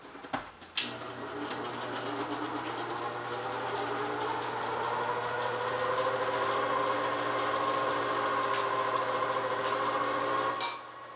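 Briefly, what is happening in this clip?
A small electric appliance motor running with a steady hum and a slowly rising whine.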